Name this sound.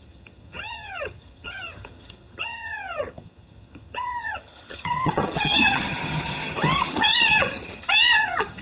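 kitten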